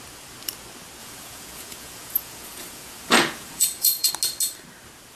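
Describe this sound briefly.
Small metallic clicks and ticks of steel tweezers and lock pins as pins are placed one by one into a brass lock cylinder.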